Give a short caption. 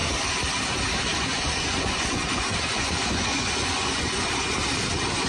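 Railway passenger coach rolling along the track, heard from inside: a steady rumble with clacks of the wheels over rail joints, growing gradually louder.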